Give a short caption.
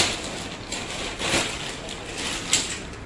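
Plastic packaging film crinkling and rustling in irregular bursts as it is pulled and torn off a folded stainless steel wire rack, with a few sharper knocks and clinks of the metal frame being handled.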